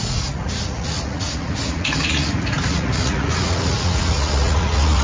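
Aerosol spray can of rust reformer hissing in a run of short bursts with brief breaks between them. A low rumble sits underneath and grows louder near the end.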